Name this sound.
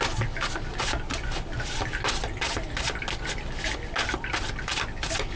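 bell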